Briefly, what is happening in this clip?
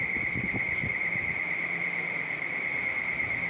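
A steady, high-pitched pulsing trill runs throughout. Under it come low rumbles and knocks from an NJ Transit bi-level commuter train as it starts to move out of the station.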